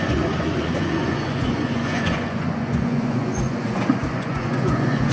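Steady engine hum and road noise of a moving Megabus coach, heard from inside, with one short click about four seconds in.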